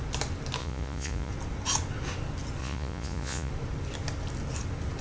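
Scattered small crinkles and crunches from a bag of Flamin' Hot Smoky Ghost Pepper Cheetos Puffs being handled and the puffs being eaten, a sharp tick every half second or so over a faint steady hum.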